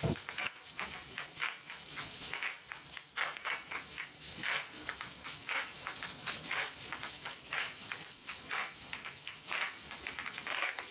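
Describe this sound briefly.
Asalatos, paired seed-filled shells on a cord, played by a group: a dense, rapid stream of hard clacks where the shells strike each other, mixed with the rattle of the seeds inside.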